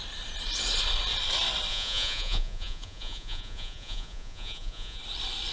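High whine of small electric motors that comes and goes in bursts, with a brief gliding pitch about one and a half seconds in and a sharp click just after.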